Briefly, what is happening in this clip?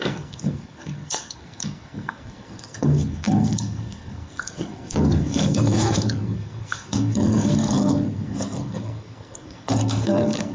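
Kitten chewing food close to the phone: irregular clicks and chewing noises in uneven bursts.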